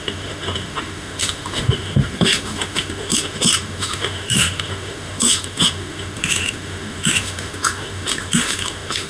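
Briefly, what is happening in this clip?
Close-miked chewing of fried chow mein noodles: many small, sharp wet mouth clicks, with a fork clinking and scraping against the plate.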